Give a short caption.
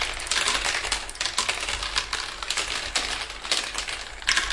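Marbles rolling and clattering through a plastic marble run's tubes and tracks: a dense, continuous stream of small clicks and rattles.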